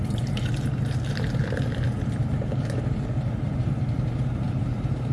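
Canned energy drink poured from an aluminium can into a glass cup: a steady stream of liquid running into the glass as it fills.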